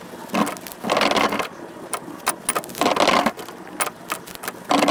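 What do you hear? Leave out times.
Gloved hands rubbing and pressing dry seasoning onto a raw prime rib roast on an aluminum sheet pan: irregular soft rubbing, patting and crinkling sounds.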